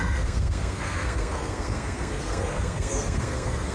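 Crows cawing a few times, loudest near the start, with a short high chirp from another bird about three seconds in, over a steady low rumble.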